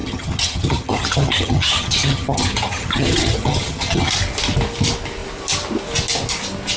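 Young puppies faintly whimpering while nursing and scrambling about, with many quick clicks and patters from little paws and claws on a wooden floor.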